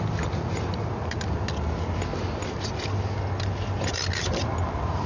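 Knife sawing through a grilled ribeye steak on a plastic cutting board: faint slicing strokes with small clicks as blade and carving fork touch the board, and a brief louder burst a little after four seconds in.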